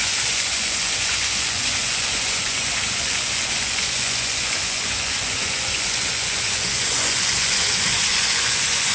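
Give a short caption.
Several small fountain jets spraying up from a shallow pond.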